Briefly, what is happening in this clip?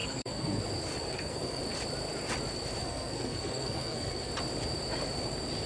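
Steady high-pitched insect drone, of the cricket kind, over a rough outdoor background noise, with a few faint clicks scattered through.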